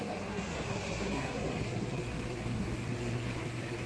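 Steady air-conditioning hum and hiss, even throughout with no distinct events.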